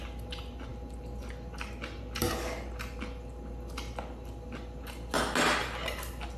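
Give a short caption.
Pots, bowls and utensils clinking and knocking at irregular intervals.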